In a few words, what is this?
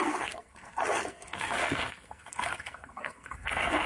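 wading splashes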